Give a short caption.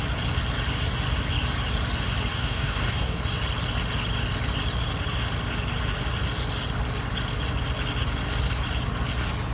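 Hot air rework gun blowing steadily on a circuit board's IC to melt its solder, a low steady hum with high wavering squeals over it.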